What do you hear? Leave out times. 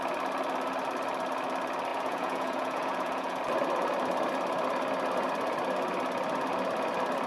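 Cine-film projector running: a steady, rapid mechanical clatter with a faint hum.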